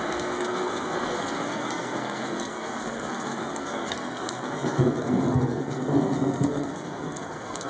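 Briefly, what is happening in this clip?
Steady rain falling on a wet street and pavement, an even hiss throughout.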